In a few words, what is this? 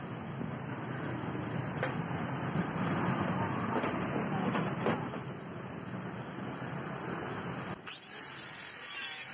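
angle grinder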